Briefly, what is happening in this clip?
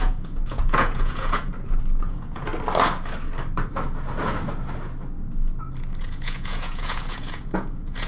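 Hockey card packs being torn open and handled by hand: irregular ripping and crinkling of the pack wrappers, with a few sharper rips standing out.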